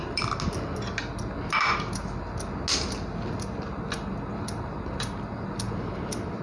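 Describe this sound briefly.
Steel spoon stirring a thick watermelon-and-milk mixture in a stainless steel pot, clinking irregularly against the pot's sides.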